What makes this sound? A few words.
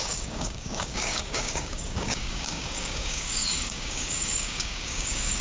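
forest ambience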